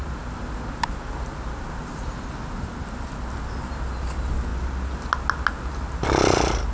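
Three quick, sharp clicks, then a pony's short breathy snort lasting under a second.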